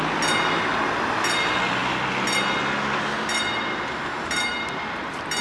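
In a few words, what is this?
crossing bell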